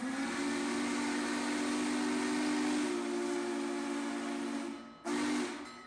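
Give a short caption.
Union Pacific 844 steam locomotive's whistle.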